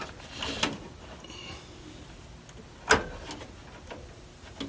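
A few faint rustles and short clicks from push-on wire connectors being worked off the blower motor's run capacitor terminals, with the sharpest click about three seconds in.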